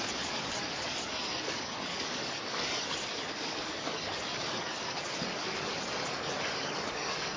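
Sea surf washing and breaking among large shoreline boulders: a steady rushing of water with no clear separate strikes.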